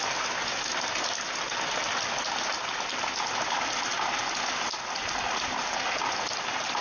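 Heavy rain falling steadily, a constant hiss of downpour scattered with many sharp, close drop hits.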